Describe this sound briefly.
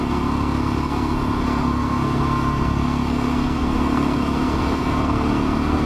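Suzuki DR-Z400's single-cylinder four-stroke engine running steadily at cruising revs.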